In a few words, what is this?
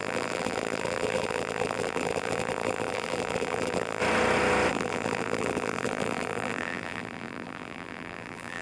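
machine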